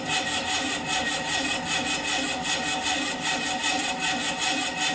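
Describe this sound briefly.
Freshly rebuilt 1600cc single-port air-cooled VW flat-four in a 1971 Westfalia bus running steadily on its first startup.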